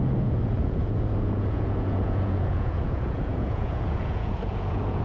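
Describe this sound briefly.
Small outboard motor on an aluminium boat running steadily under way, with water noise.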